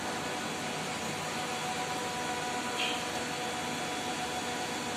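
Steady drone of running air-cooled chiller machinery: a broad, even rush of air with several constant humming tones over it.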